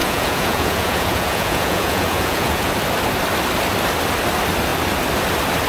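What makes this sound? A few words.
stream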